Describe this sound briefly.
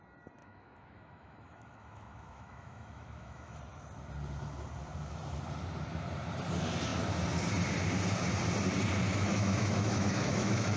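A Calgary Transit CTrain light-rail train approaches, runs past alongside the platform and moves off.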